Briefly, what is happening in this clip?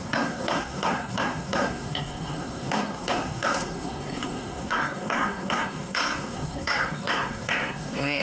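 Hand hammer striking a small hot steel fitting on a steel anvil.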